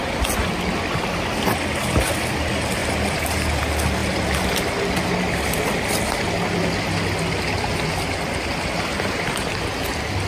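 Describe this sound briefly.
Steady rush of a small stream's running water.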